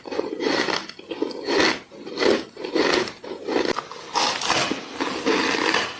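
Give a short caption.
A person biting into and chewing chunks of frosty ice close to the microphone: a dense run of crisp crunches and crackles, bite after bite.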